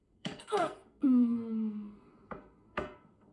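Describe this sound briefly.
A person's brief vocal noises with a falling pitch.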